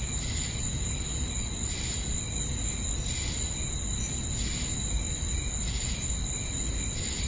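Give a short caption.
Ambience of crickets chirping.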